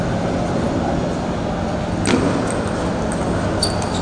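Table tennis rally: the ball clicking sharply off the rackets and the table, starting about halfway, probably with the serve as the loudest hit, over a steady low hum.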